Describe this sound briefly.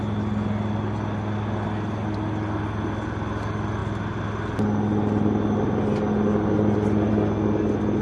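Steady engine drone on an airfield flight line, with a constant low hum over a rushing noise.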